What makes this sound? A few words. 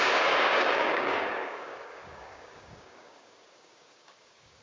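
rifle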